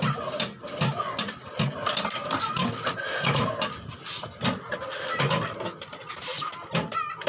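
Old single-cylinder horizontal stationary diesel engine of Ruston Hornsby type, with a heavy flywheel, chugging slowly during starting. It gives a regular low thud about three times every two seconds, with sharp metallic clicks in between.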